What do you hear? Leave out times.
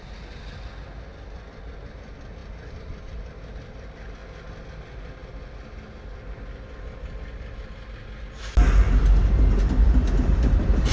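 BNSF freight train diesel locomotives rolling past: a quieter, more distant train rumble.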